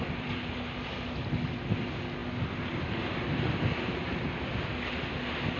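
Wind buffeting the microphone in gusts over choppy sea waves washing and breaking against a concrete breakwater, with a faint steady low hum underneath.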